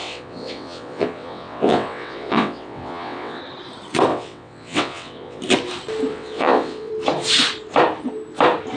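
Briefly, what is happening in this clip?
Kitchen knife strokes on a wooden cutting board: irregular sharp knocks as a green bell pepper is sliced, and later as raw lamb and vegetables are cut.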